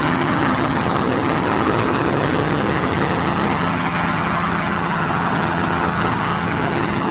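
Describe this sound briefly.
EGO Power+ 56V cordless electric lawn mower running steadily as it is pushed through grass, cutting: an even motor-and-blade hum over the rush of the blade in the grass.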